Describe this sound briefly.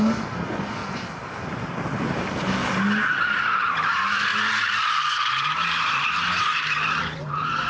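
BMW E30 3 Series sliding through a cone course.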